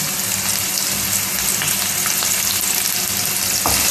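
Sliced shallots and garlic sizzling in hot oil in a stainless-steel kadai: a steady hiss with faint scattered crackles. A wooden spoon starts stirring the pan near the end.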